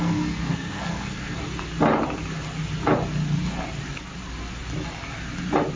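Coconut cream frying in its own separated coconut oil in a wok, sizzling and bubbling steadily as the latik curds brown, at the stage where the latik is done. A spatula stirs through it with a few short louder strokes, about one and a half, two and a half and five and a half seconds in.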